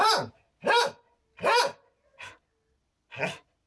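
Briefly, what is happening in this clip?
A dog barking.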